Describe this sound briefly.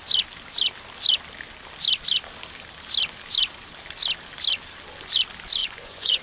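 A wild animal calling from the wetland.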